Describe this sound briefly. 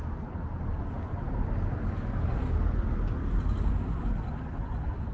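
Street traffic going by.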